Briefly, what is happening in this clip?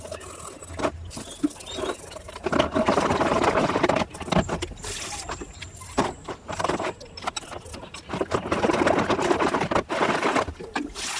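Toothbrush scrubbing a painted metal part in a plastic basin of caustic soda solution.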